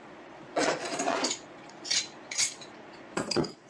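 Metal wrenches clinking and knocking against each other and the tabletop as they are handled, one put down and another picked up from a pile, in four or five short runs of clinks.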